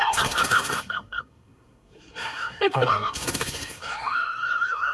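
Paper crinkling and crackling in short bursts as a kitten pounces on and bats at it. About four seconds in, a long high-pitched wavering cry begins.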